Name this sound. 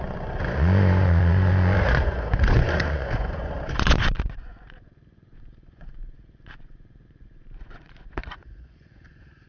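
dirt bike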